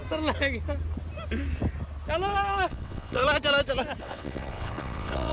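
Men's loud, drawn-out voices and laughter, with no clear words, over the steady low drone of a moving vehicle.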